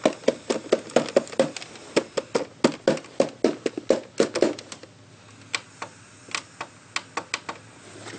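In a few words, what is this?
plastic casing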